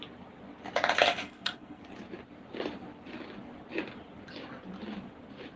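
Chicharon (crispy pork crackling) crunching loudly as it is bitten about half a second in, then chewed with softer crunches about every half second.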